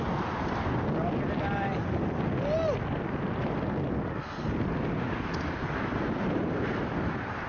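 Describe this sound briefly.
Steady noise of highway traffic passing below, mixed with wind on the microphone.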